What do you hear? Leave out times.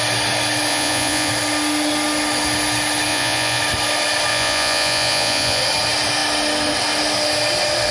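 CNC router spindle running with a steady whine as its bit carves a relief into a wooden panel.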